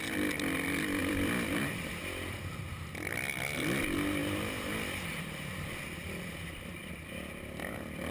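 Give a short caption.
Motocross dirt bike engine, heard from the rider's helmet camera, revving up and down again and again through corners and straights, with wind rushing over the microphone.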